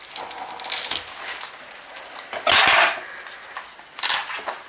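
Scraping and clinking as a knife is worked into a Cymbidium orchid's pseudobulbs to cut away a rotted one. The loudest scrape comes about three seconds in, with a shorter one a little over a second later.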